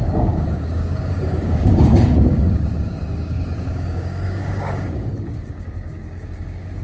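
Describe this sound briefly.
Ford Excursion's 7.3-litre Power Stroke V8 turbodiesel working in four-wheel-drive low range, pulling a chained 40-foot shipping container.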